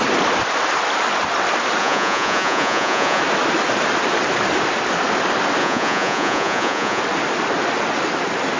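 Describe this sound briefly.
Steady rushing of water tumbling over rocks in a rapid.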